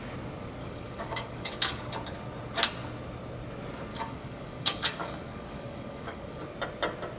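9/16-inch hand socket ratchet tightening a hex cap bolt on a steel bench frame: scattered sharp clicks, a second or so apart and some in quick pairs, as the handle is worked.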